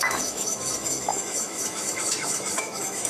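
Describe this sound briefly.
A fork beating egg and milk in a stainless steel bowl.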